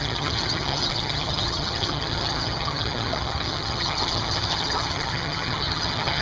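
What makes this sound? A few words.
stream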